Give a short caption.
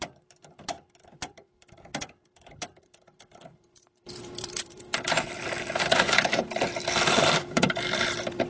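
Metallic clicking and clatter from hand tools at a van's front wheel, as the lug nuts are worked loose and the van is jacked up onto a stand.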